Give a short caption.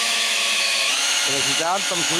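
Cordless drill-driver driving wood screws into a timber post.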